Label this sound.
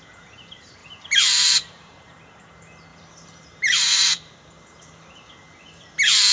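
mockingbird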